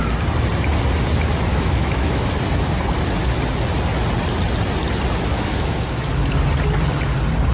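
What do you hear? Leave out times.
Rainwater runoff running and trickling over concrete steps into a drain, a steady rushing.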